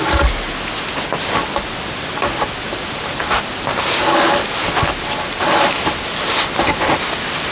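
A heavy wooden log set down across a cabin doorway with a dull thump, then a sharp knock about two seconds in, followed by scattered small knocks and soft rustling as hands work along the log.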